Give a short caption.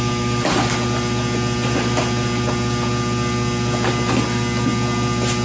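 Steady electrical hum.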